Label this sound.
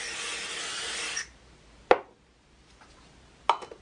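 aerosol spray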